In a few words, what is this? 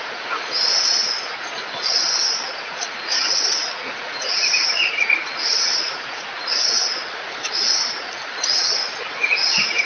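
insects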